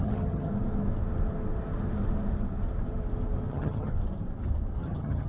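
Hino RG coach running at road speed, heard from inside its cabin: a steady engine drone and road rumble with a low, held hum.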